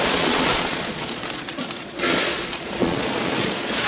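Plastic sheeting rustling and crinkling close to the microphone, in two stretches, the second starting about two seconds in.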